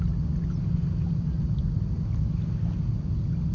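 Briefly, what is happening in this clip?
Small lake waves lapping and splashing against shoreline rocks over a steady low rumble of wind.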